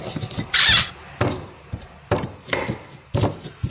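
Stone pestle grinding and pounding garlic cloves with salt in a stone mortar (Indonesian cobek and ulekan): irregular crunching, scraping strokes of stone on stone, with one louder, harsher scrape about a second in.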